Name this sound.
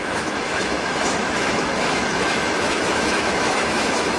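freight train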